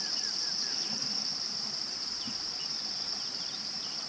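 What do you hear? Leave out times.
Steady, high-pitched insect chorus droning without a break.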